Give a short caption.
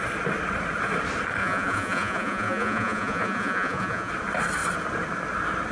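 Steady outdoor hiss with faint far-off voices, and two short sharp clicks.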